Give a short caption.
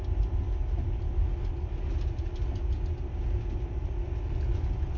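Steady running noise inside a diesel-electric locomotive's cab at speed: a deep engine rumble with a steady hum over it, and a few brief clacks now and then.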